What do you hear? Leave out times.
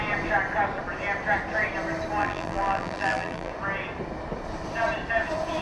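Amtrak Amfleet passenger cars rolling past and slowing to a stop, their wheels and brakes squealing in several high, wavering tones.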